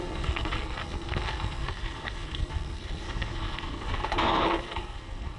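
Dirt jump bike on hard-pumped slick tyres rolling fast down a dirt trail: steady tyre and wind rush with fine gravel crackle and frame rattle, and a faint steady hum underneath. A louder burst of rushing noise comes about four seconds in.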